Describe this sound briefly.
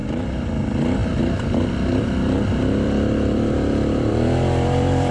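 ATV engine revving hard, rising and falling in pitch as the quad spins its wheels through deep mud.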